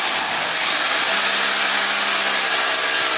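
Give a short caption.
Corded electric drill running continuously as it bores into the wall.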